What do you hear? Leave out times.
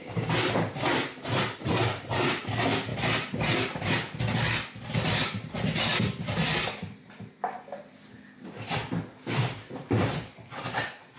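Raw pumpkin flesh scraped into shreds with a knife.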